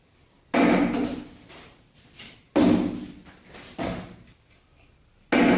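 A partly filled plastic bottle flipped and landing on a table: three loud thuds about two seconds apart, with a softer knock between the last two. After the last thud the bottle is left standing upright, a successful flip.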